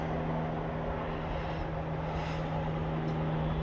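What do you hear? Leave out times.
A steady low hum, like a distant motor running, over a faint rumble.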